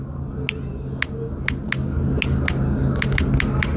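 Typing on a smartphone's touchscreen keyboard: about ten short, sharp key clicks at uneven intervals, over a low steady hum.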